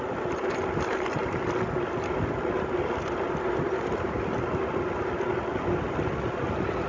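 Wind buffeting the microphone over the steady rolling noise of bicycle tyres on asphalt.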